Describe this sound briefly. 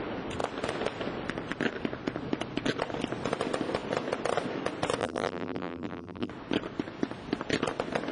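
Professional fireworks display: a continuous rapid run of bangs and crackling from bursting aerial shells.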